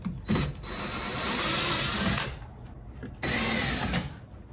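Cordless drill-driver running in two bursts, backing out screws from the bottom of a car's center console: a longer run of about a second and a half, then a shorter one near the end.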